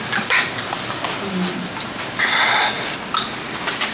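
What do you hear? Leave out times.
Sharp slaps and taps of hands meeting during tactile sign language.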